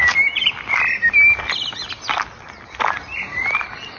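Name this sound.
songbird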